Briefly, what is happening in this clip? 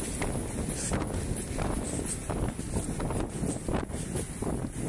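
Strong wind buffeting the microphone: a loud, steady rumbling rush with irregular knocks through it.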